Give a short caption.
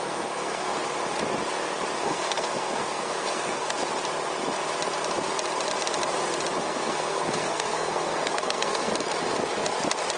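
Motorcycle engines running steadily on a gravel road, a continuous even drone with no marked revving.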